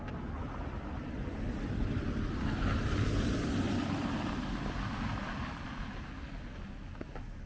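A car driving past on a slushy, wet street: the tyre hiss and engine swell to a peak about two and a half to three and a half seconds in, then fade as it moves away.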